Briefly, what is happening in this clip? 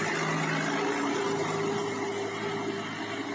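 Mahindra 475 tractor's diesel engine running steadily under load as it drives on cage wheels through a standing dhaincha crop in a flooded paddy field.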